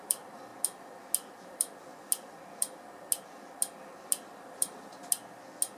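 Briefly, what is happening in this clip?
Prototype Z700U trigger-tube ring-counter clock ticking.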